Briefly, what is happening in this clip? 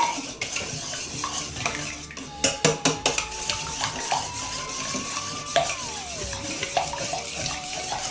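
Wire whisk stirring runny cake batter in a stainless steel mixing bowl, scraping and clinking against the metal.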